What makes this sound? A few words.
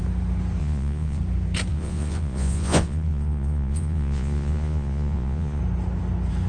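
tarp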